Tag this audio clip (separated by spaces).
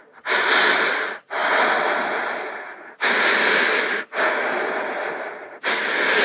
Breath Breathing Female